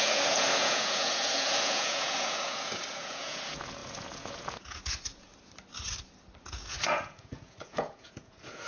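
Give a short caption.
Chopped mushrooms sizzling in oil in a steel pot as they are stirred with a wooden spatula.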